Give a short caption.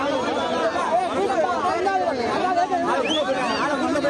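A dense crowd of men talking over one another: a loud, unbroken babble of many voices, with no single speaker standing out.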